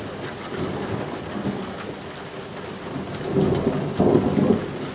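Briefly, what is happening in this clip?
Thunder rumbling over steady rain.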